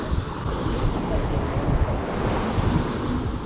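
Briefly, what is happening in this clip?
Waves washing onto the shore in a rough sea, with wind buffeting the microphone.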